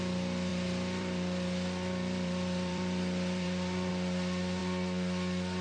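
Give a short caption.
A live electric bass and drum kit playing loud, with the bass holding a heavy, distorted drone over cymbals and drums.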